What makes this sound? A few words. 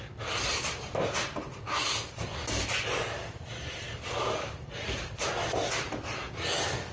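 breathing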